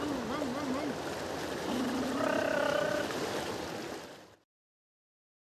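Water rushing and splashing in a narrow concrete channel as a small bike is ridden through it, with a wavering, whoop-like voice over it. The sound cuts off suddenly just before four and a half seconds in.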